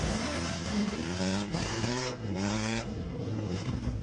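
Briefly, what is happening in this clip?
Economy compact demolition derby car's engine revving hard, heard from inside the stripped cabin. The pitch rises and falls again and again as the car drives.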